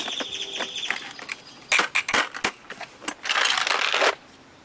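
Socket wrench working the side-step mounting bolts: fast ratcheting ticks, sharp metallic clicks and clinks, and a short run of rapid ratcheting near the end.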